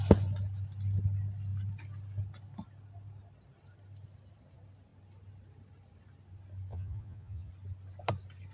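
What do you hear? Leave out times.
Steady high-pitched buzzing chorus of tropical forest insects, with a few sharp clicks.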